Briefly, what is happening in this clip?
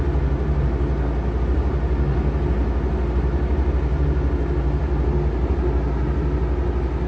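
2000 Bard 4-ton wall-hung heat pump running steadily in heat mode, its compressor and fan giving an even, unbroken hum.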